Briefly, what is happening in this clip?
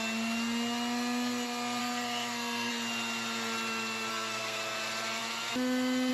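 Handheld router running and routing out a shallow square recess in half-inch plywood: a steady motor whine whose pitch sags and wavers as the bit is pushed through the wood.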